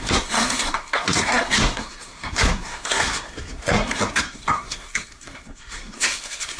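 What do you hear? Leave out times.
Plasterboard being broken and torn off a timber stud wall.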